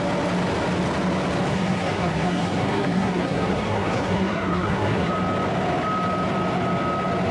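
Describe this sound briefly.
Lindner 95DK shredder with its Cat C18 diesel engine running steadily under load as it shreds telephone poles.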